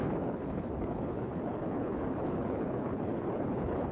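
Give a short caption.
Steady road and wind noise of a moving car.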